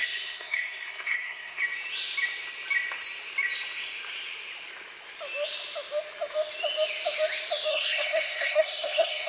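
Nature ambience of several birds calling: a short high note repeated about twice a second and quick falling whistles, joined about halfway by a fast run of short low chirps, about three a second. A steady high-pitched hiss runs underneath.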